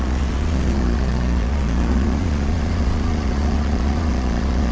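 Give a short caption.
Argo all-terrain vehicle's engine running under load as it drives through mud, its note shifting in pitch a few times as the throttle changes.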